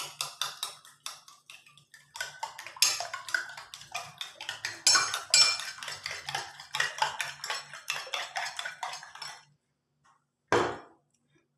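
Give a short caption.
Metal spoon beating egg in a small stainless-steel bowl.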